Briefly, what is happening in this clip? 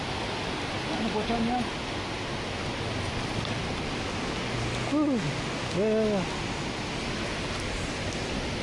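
Steady rush of a flooded river's water.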